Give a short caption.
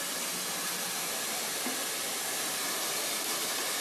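Handheld blow dryer running steadily as it dries a dog's coat, a constant rush of air with a faint motor hum.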